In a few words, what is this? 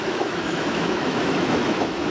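diesel train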